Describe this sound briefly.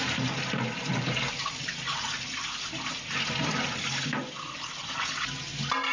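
Kitchen tap running into a stainless steel sink during hand dish-washing, with clinks and knocks of dishes and utensils.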